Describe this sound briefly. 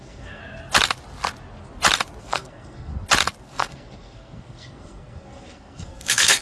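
A series of sharp hand smacks.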